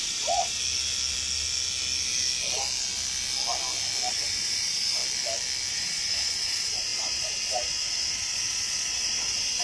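Tattoo machine buzzing steadily as it works on skin.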